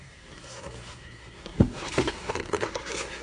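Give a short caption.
Handling noise from a leather-soled shoe being turned over in the hands close to the microphone: rubbing and scraping.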